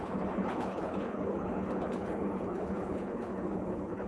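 Stuttgart funicular car running along its rails, heard from inside the cabin: a steady rumble with a few faint clicks.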